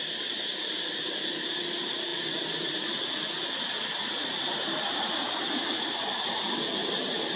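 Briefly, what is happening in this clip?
Dense, steady high-pitched drone of a daytime insect chorus, unbroken throughout.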